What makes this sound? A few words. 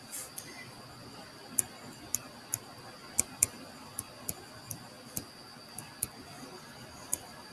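stylus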